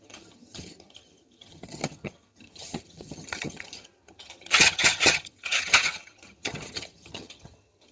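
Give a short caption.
Sheets of paper being handled on a desk.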